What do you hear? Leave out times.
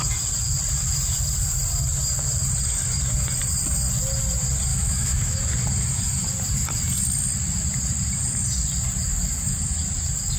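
Steady insect chorus: a continuous high-pitched trill at two pitches over a low rumble, with a few faint clicks.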